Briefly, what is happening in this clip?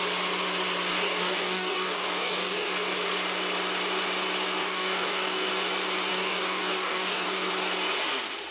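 NutriBullet blender running steadily as it purées a fruit-and-oil dressing.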